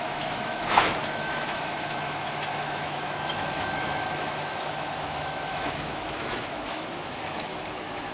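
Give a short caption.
Scania OmniLink CL94UB city bus heard from inside the passenger saloon: a steady hum of engine and running gear while driving.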